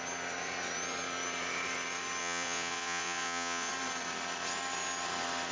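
Electric motor and propeller of a Shock Fly radio-controlled aerobatic plane flying low manoeuvres: a steady running sound with a high whine that wavers up and down with the throttle.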